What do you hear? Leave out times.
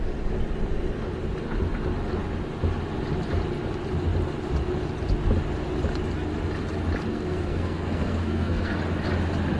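Street ambience with a vehicle engine running.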